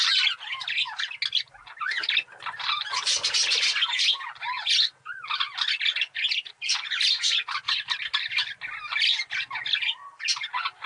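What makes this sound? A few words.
birds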